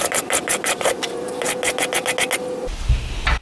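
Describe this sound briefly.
Steel cleaver blade sharpened by hand on a sharpening stone.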